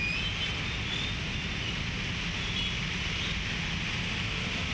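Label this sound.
level crossing alarm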